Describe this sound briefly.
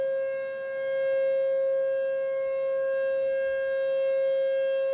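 American Signal T-128 outdoor warning siren sounding a steady, unbroken tone for its monthly test. The loudness swells and dips as the rotating horn sweeps past and away.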